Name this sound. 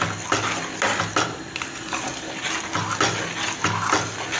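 stirring spoon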